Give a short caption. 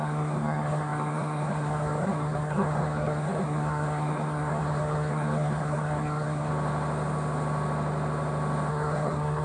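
Diesel engine of ex-Strukton shunting locomotive 302282 starting up with an old, classic start-up sound.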